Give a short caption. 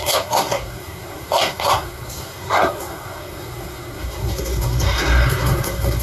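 Charcoal scratching on canvas: a quick run of short drawing strokes.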